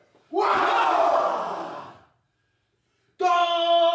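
Haka performed by a group of young men: about half a second in they shout together in one loud, rough cry that fades over nearly two seconds. Near the end a single voice starts a long, held chanting call.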